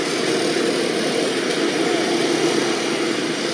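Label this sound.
ambient noise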